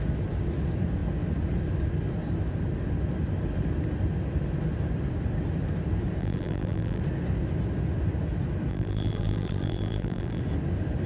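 Steady low rumble of an airliner's jet engines and cabin heard from inside the passenger cabin, with no build-up in level. A brief high warbling tone sounds about nine seconds in.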